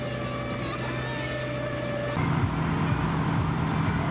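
A steady machine drone with faint voices, which cuts after about two seconds to the diesel engine of a vintage American tractor-drawn aerial ladder fire truck idling with a low, even throb.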